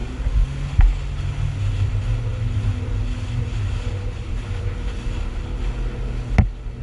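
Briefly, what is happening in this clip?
Personal watercraft (jet ski) engine running steadily at speed, with rushing spray and wind noise on the mount-camera microphone. A few sharp knocks break through as the hull slaps the chop.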